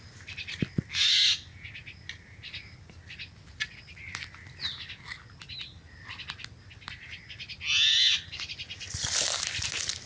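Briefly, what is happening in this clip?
Birds calling outdoors.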